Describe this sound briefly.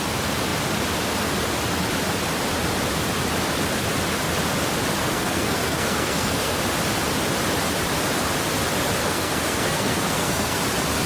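Virgin Creek Falls' whitewater rushing down through a rocky gorge: a steady wash of water noise.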